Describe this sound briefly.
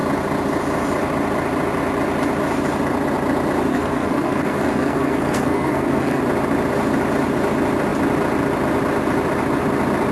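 Mercedes-Benz Citaro Facelift city bus's rear-mounted diesel engine idling steadily at a stop.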